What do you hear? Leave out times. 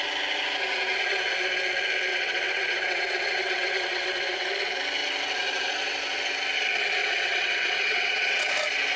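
Radio-controlled scale-model Cat 966 wheel loader running: a steady whine of its electric drive motors and gears, with a lower tone that dips and rises several times as it drives and works the loaded bucket.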